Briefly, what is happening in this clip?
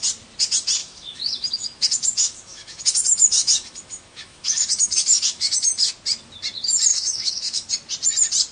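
Fledgling great tits begging for food: rapid, high-pitched chirping in repeated bursts.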